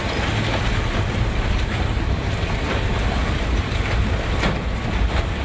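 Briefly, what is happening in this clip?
Industrial waste shredder running under load, its rotors tearing and crushing a caged plastic IBC tote and mixed plastic rubbish: continuous heavy grinding and crunching.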